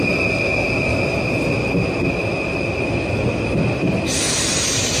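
NS passenger train pulling in along the platform: low rolling rumble with two pairs of clacks as the wheels cross rail joints, under a steady high-pitched squeal. About three and a half seconds in, a loud hiss joins.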